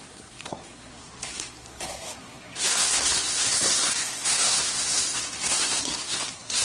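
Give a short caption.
Plastic bubble wrap being pulled open and handled: dense crinkling and rustling with many sharp crackles.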